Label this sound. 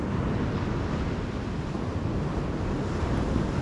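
ocean waves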